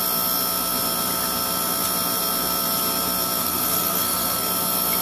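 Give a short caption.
Steady electrical buzz of a Frantz magnetic separator running, several fixed tones held at an unchanging level.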